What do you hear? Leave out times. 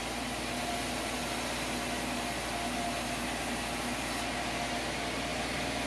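Sawmill machinery running: a steady mechanical drone with a few steady, higher tones over it, holding even throughout.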